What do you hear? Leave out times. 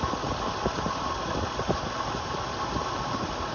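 Dodge Ram 1500 pickup's engine idling steadily, heard up close in the open engine bay.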